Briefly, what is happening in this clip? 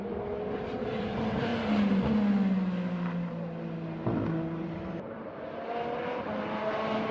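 Endurance race cars, among them a Peugeot 9X8 hypercar with its 2.6-litre twin-turbo V6, passing at speed one after another. Each engine's pitch falls as the car goes by, with several passes and a short lull between two of them.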